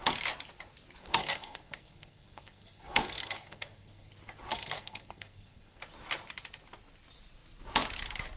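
Bajaj Discover 100's single-cylinder four-stroke engine being kick-started over and over: about six mechanical clattering kicks a second or two apart, the engine turning over without catching. The non-start comes from water left in the carburettor after years of standing.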